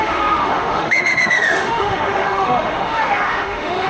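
Stadium crowd murmuring and chattering, with a single sharp whistle blast just under a second long about a second in, a steady high tone that dips slightly in pitch as it stops.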